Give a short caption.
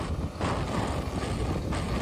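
Steady road noise from a moving vehicle: engine and tyre rumble mixed with wind buffeting the microphone.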